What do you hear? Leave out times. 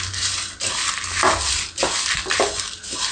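Wooden spatula stirring whole spices and coconut dry-roasting in a kadai: irregular scraping and rustling strokes of the dry ingredients against the pan, which are being roasted until aromatic.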